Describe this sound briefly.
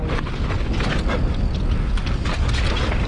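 Mountain bike riding downhill over rock slabs: tyres, chain and frame clattering with many small knocks, under heavy wind rumble on the helmet or chest camera's microphone.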